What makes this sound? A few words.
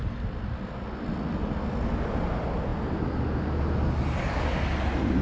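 vehicle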